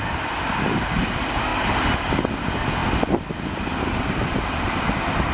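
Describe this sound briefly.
Electric train running over the rails: a steady rumble of wheels and motor, with scattered clicks and knocks of wheels over rail joints and points.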